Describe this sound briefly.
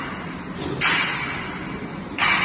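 Sectional garage-door panel production line running: a steady low machine hum.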